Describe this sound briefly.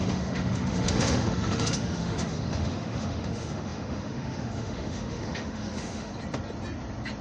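Truck engine running with road noise, heard from inside the cab, with a few short knocks and rattles.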